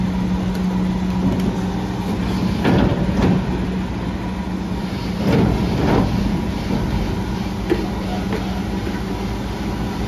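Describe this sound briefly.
Pak-Mor commercial side loader garbage truck running while its arm lifts and tips a commercial dumpster into the hopper, with a steady engine drone throughout.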